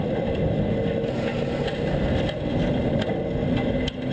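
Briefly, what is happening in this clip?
Front-load garbage truck driving, its engine running with tyre and road noise heard close from the truck's side. The engine pitch rises and falls as the truck speeds up and slows.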